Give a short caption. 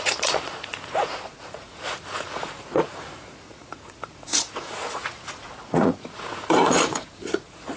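Small metal engine parts, bolts and washers, clinking and knocking as they are handled and set down on a workbench.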